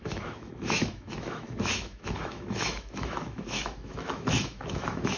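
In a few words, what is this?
foot pump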